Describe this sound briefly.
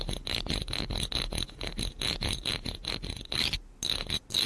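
Close-miked ASMR trigger sound: a dense run of very rapid small clicks and scrapes with a bright, ringing edge.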